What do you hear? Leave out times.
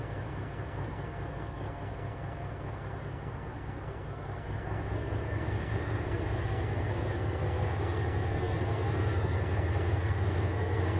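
A GE ES44AC diesel locomotive's 12-cylinder engine throttles up under load as it slowly pulls its train.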